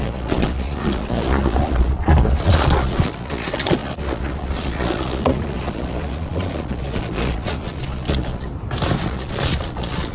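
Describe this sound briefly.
Canvas seat cover being pulled and fitted over a car seat: fabric rustling and handling noises.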